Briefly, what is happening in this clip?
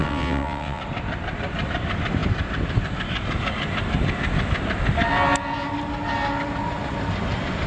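Passenger coaches rolling past with wheels clattering over rail joints as the train pulls away.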